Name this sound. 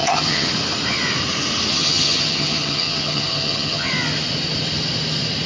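spoon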